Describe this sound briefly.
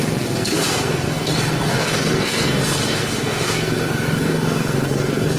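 A steady low hum like a running motor vehicle engine.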